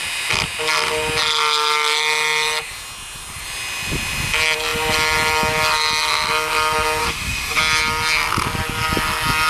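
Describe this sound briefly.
Dremel rotary tool with a small cutter bit grinding cured Flex-Tec HV epoxy filler off a wooden window sash. The motor gives a high whine over a rough grinding noise.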